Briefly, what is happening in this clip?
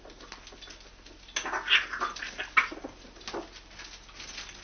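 African grey parrot clambering about a play gym of rope perches and hanging toys.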